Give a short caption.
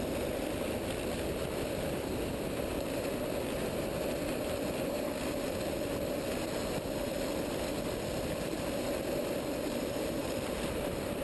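Street luge's wheels rolling fast down an asphalt road, a steady, dull road rumble mixed with the rush of wind at speed.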